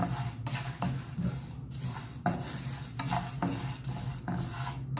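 Whole spices, mainly coriander seeds with dried red chillies, dry-roasting in a nonstick frying pan without oil, stirred with a wooden spoon. The seeds rustle and scrape across the pan in repeated strokes, about two a second.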